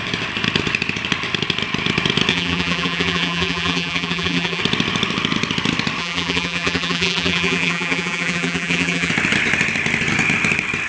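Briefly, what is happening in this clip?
Small handmade petrol engine running steadily while driving its homemade cart along the road under the cart's own weight.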